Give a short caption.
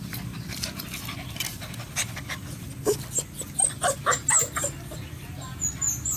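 Puppies yelping.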